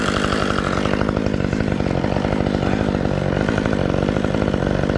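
Chainsaw engine running steadily.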